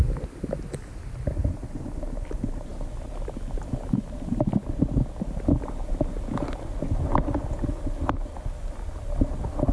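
Muffled underwater water noise heard through a submerged camera: a constant low rumble with many irregular small knocks and clicks, and a faint steady hum.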